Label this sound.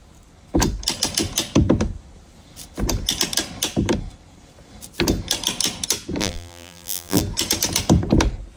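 ratchet wrench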